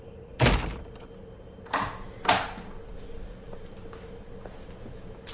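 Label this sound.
door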